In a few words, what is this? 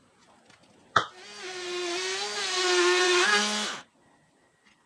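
router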